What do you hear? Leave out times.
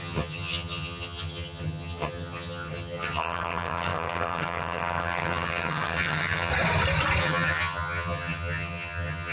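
Hydrotherapy tub's jet system running. A low steady hum with faint clicks.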